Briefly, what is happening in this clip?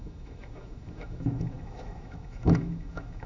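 Small screwdriver and hands working on a camera body's metal and plastic panels while screws are driven in. A handful of scattered sharp clicks and taps sound.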